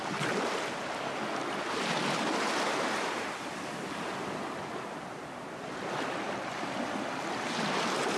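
Waves washing, swelling and ebbing in slow surges, the loudest about two and a half seconds in and another near the end.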